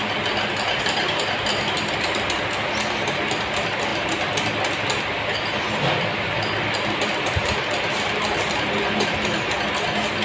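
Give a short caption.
Wire whisk beating cake batter in a glass bowl: a rapid, steady run of light clicks as the wires strike the glass.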